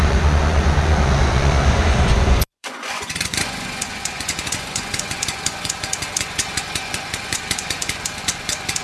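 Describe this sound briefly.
Tadano crane's diesel engine running steadily, heard from inside the operator's cab.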